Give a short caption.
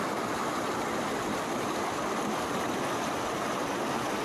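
Shallow rocky creek running over stones and a small cascade into a pool: a steady rush of water.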